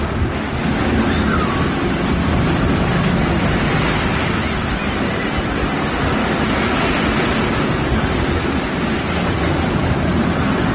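Steady ambient background noise, an even low rumble and hiss with no distinct events standing out.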